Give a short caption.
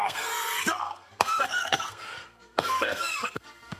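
A man coughing and making short strained vocal noises, several bursts in a row, while bearing another man's weight on his back.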